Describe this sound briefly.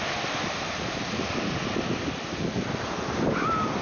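Ocean surf washing and breaking along a sandy shore, swelling and easing as the waves come in, with wind buffeting the microphone.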